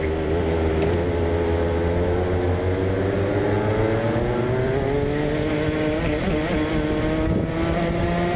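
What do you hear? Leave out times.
Racing kart engine heard on board at full race pace, its pitch climbing on the straights and falling back into each corner about half a dozen times.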